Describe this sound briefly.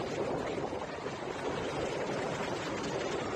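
Steady road and wind noise of a vehicle driving at highway speed, with a low engine drone underneath.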